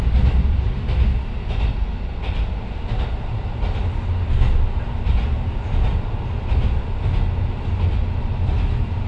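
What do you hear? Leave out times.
Inside a JR Kyushu KiHa 125 diesel railcar on the move: its Niigata DMF13HZ engine drones low and steady while the wheels click over rail joints.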